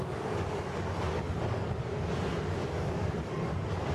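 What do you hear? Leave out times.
Autorack freight cars rolling past close by: a loud, steady rumble of steel wheels on rail.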